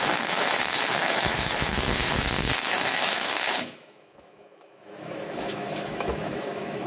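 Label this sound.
MIG welder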